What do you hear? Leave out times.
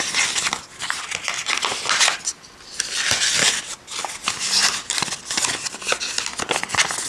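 Paper rustling and crinkling as a sheet of paper and a banknote are handled and folded, in three spells.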